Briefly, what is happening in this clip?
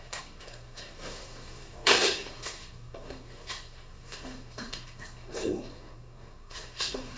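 Recessed light fixture parts being handled and unpacked.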